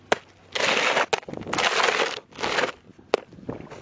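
A small blade slicing through the tape and cardboard of a box. There are three rasping cuts, the longest near the middle, and a few sharp clicks in between.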